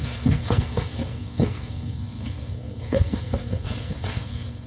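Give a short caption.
Soapy sponge squeezed and worked by hand: irregular wet squelches and small pops.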